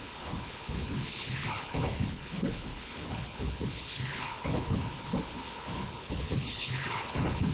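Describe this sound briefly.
Foldable KN95 mask production line running.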